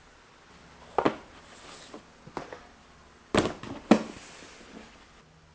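Hard plastic trays being handled and stacked on a stainless steel worktable, giving four sharp clatters. The last two come close together and are the loudest.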